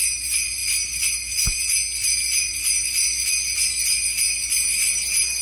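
Sleigh bells shaken in a steady rhythm, about three shakes a second, as a soundtrack intro.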